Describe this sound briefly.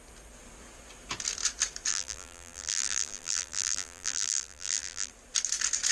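A 3x3 speedcube being turned fast by hand: bursts of rapid plastic clacking as the layers snap round, with short pauses between the bursts.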